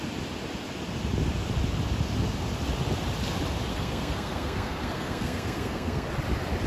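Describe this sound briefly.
Steady ocean surf washing below a bluff, mixed with wind buffeting the microphone.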